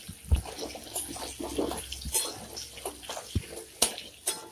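Potatoes frying in hot mustard oil in a metal kadai: a steady sizzle with scattered crackles, and a spatula scraping and knocking against the pan as the potatoes are turned, sharpest a little after the start and about four seconds in.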